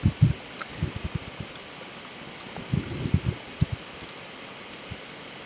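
Computer mouse clicking faintly: about ten sharp clicks at uneven intervals, some in quick pairs, with soft low knocks as the mouse is moved on the desk.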